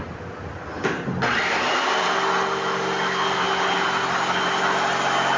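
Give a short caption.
Electric jigsaw running as it cuts circular speaker holes in the wooden top panel of a speaker box, a steady motor whine with the rasp of the blade.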